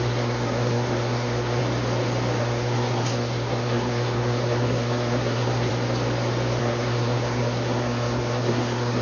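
Steady low hum and hiss of aquarium pumps and filters running, with one brief tick about three seconds in.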